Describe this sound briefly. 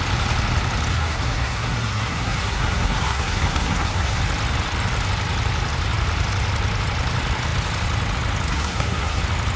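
Ferguson TE20 tractor engine running steadily under load as it pulls a mounted plough through the field, a low, even engine note throughout.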